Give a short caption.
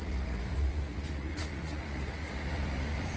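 A large vehicle engine rumbling low.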